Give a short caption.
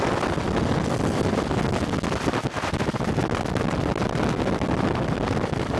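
Steady rush of wind over the microphone with rolling road noise while moving at speed down a highway.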